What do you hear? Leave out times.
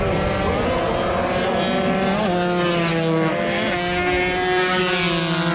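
Two-stroke 140cc sport motorcycles racing at high revs: several engines at once, their notes shifting up and down in pitch.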